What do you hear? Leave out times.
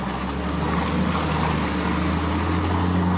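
Off-road 4x4's engine running under load on a trail, its note rising and falling as the throttle changes.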